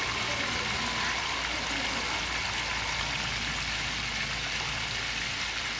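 Chicken legs deep-frying in a wok of hot oil: a steady sizzle and bubbling.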